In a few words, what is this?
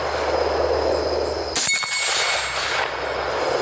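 rifle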